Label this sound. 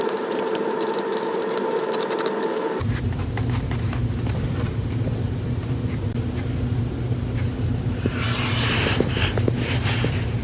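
pencil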